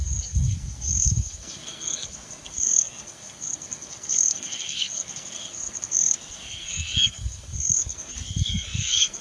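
Animal alarm calls warning of a predator: short chirps that rise and fall, repeated again and again, over a steady high insect-like trill that swells about once a second. A low rumble comes and goes near the start and again about six and a half to eight and a half seconds in.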